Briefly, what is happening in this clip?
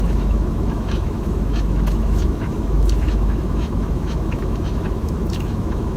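Close-up biting into and chewing a sandwich, with scattered short wet mouth clicks over a steady low rumble.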